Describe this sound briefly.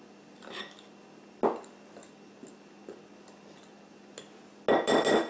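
Pastry blending fork clinking and scraping against a glass mixing bowl as shortening is cut into flour.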